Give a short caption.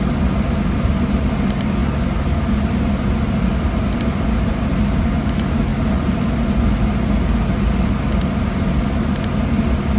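Steady low hum of a running computer's fans.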